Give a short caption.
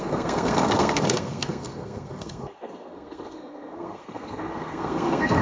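Electric dirt bike, a YZ85 frame converted to a 72 V 8000 W hub motor run as a mid drive, riding along a stony dirt trail: tyres crunching over gravel with a rapid clatter of small clicks and rattles, and a faint high motor whine as it comes closer. There is no engine note.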